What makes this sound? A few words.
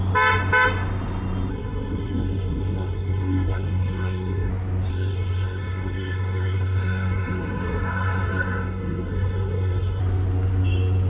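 car horn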